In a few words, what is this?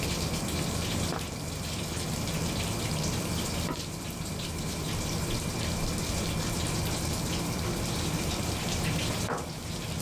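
water tap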